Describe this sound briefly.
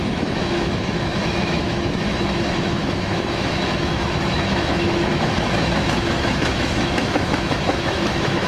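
Norfolk Southern covered grain hopper cars rolling past close by, their steel wheels clicking steadily over the rail joints with a continuous rumble.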